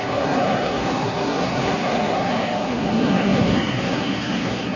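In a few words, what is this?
minimoto engine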